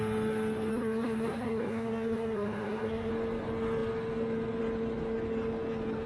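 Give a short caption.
Polaris TX340 vintage snowmobile's two-stroke engine revving up quickly, dipping for a moment.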